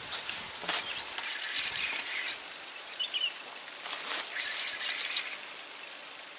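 Fishing reel being wound in short bursts of a few seconds each while a hooked fish is played. A couple of brief bird chirps are heard between the bursts.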